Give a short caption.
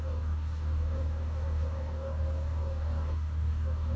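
A Cessna's single piston engine and propeller run steadily at taxiing power, heard from inside the cabin as a constant low drone.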